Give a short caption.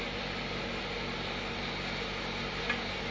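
Steady motor hum and hiss, with a few light clicks as an aluminium panel is set down and pressed onto a vacuum fixture's locating pins.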